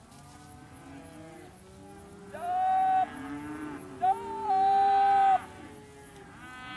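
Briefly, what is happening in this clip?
A mob of weaner calves bawling, many calls overlapping without pause.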